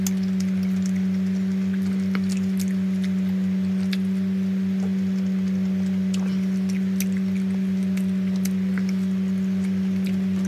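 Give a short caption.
Mukbang eating sounds: scattered small clicks and smacks of chewing and of a roti John being torn by hand on its paper wrapper, over a steady hum.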